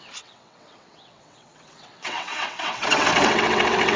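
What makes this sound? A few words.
diesel engine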